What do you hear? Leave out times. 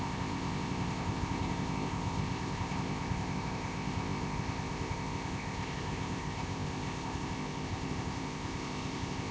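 Aerial ladder fire truck's diesel engine running steadily at raised revs while the truck flows a master stream, with a steady high whine over the engine drone.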